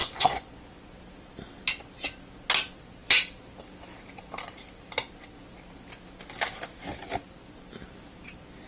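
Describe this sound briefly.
Small steel parts trays clinking against each other as they are pulled out of a clear plastic clamshell pack and stacked, with the plastic crackling. About a dozen separate clinks come in uneven groups.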